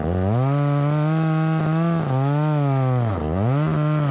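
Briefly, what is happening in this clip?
1970s Jonsered two-stroke chainsaw cutting a stump down flush with the ground.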